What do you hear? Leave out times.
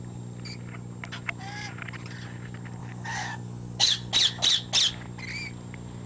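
Pet parrots squawking.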